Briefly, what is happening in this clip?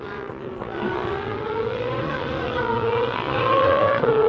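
Several high-performance car engines, one after another.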